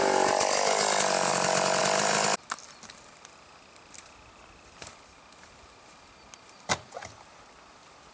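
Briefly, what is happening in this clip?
Large chainsaw cutting into the trunk of a big tree.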